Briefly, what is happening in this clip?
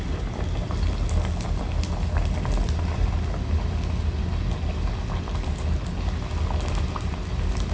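Battered sweet potato slices frying in hot oil in a deep pan.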